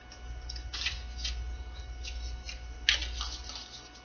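Tarot cards being gathered up by hand: faint slides and light taps of card stock, a few separate strokes, the sharpest a little after three seconds in.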